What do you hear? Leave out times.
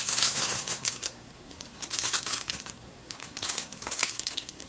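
Clear plastic wrapping crinkling in four main bursts as a tablet in its case is handled inside the bag.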